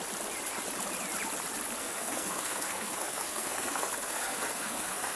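Shallow rocky stream running over stones, a steady wash of water.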